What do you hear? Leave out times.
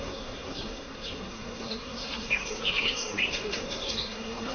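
Honeybee colony buzzing around an opened hive.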